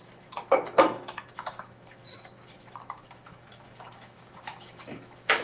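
Computer keyboard being typed on in short bursts of key clicks, with pauses between the bursts.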